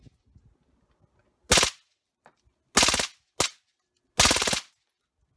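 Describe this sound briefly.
Suppressed FN P90 submachine gun firing on full auto in seven short bursts, each a rapid string of shots.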